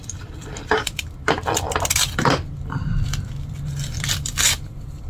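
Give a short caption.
Several short, irregular tearing and rustling sounds as a black fabric strap is handled and pulled apart by hand.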